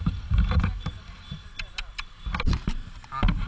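Knocks and low rumble on the camera microphone as the camera is moved and handled, with a few sharp clicks and one very loud thump about two and a half seconds in.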